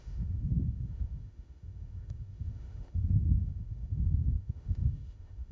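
Wind buffeting the microphone: a low, irregular rumble that swells and fades in gusts, with a couple of faint clicks.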